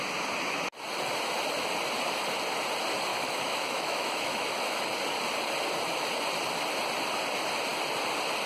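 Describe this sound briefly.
Small stream rushing steadily over its bed at the foot of a storm-collapsed roadside bank.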